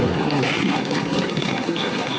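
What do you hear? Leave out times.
A small three-cylinder car engine revving as the car pulls away.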